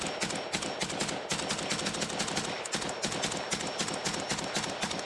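AK-pattern rifle firing a rapid string of shots in close succession.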